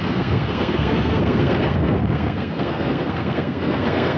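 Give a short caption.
A motorcycle riding along at road speed: loud, gusty wind buffeting on the microphone over the bike's running noise.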